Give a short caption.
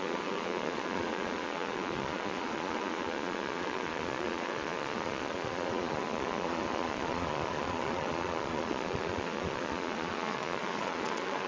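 Steady rushing hiss of a running aquarium, water churning at the surface from its circulation, with no rhythm or sudden sounds.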